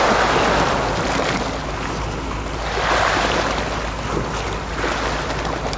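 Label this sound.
ocean waves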